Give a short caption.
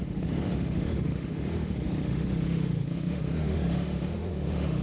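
Dirt bike engines revving up and down under load as the bikes claw up a steep climb in loose dirt.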